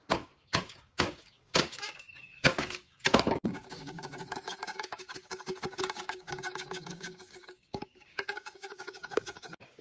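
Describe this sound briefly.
A heavy cleaver-style knife chopping and trimming green bamboo: irregular sharp knocks of the blade on the bamboo.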